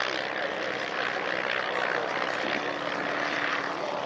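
Boeing Stearman Kaydet biplane flying past, its radial engine and propeller giving a steady drone with small shifts in pitch.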